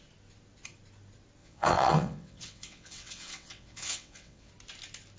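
A scoop of cookie dough being released onto parchment paper: a short scrape and paper rustle about one and a half seconds in, then a few faint light ticks.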